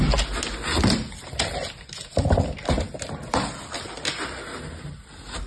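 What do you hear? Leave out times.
Kinetic sand in a plastic tray being pressed, patted and scraped by hand and with small plastic molds: irregular soft crunching and scraping.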